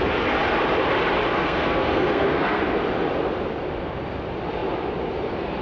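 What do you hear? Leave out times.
Boeing 747-400F's four jet engines running loud during the landing rollout.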